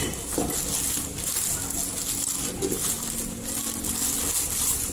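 Clear plastic bag crinkling and rustling as an angle grinder is handled and pulled out of its cardboard box, with a couple of light knocks near the start.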